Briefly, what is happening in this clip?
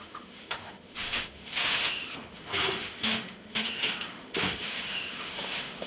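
Plastic bin bag and clothes rustling and crumpling as they are handled, in uneven bursts, with a cat meowing in short calls several times.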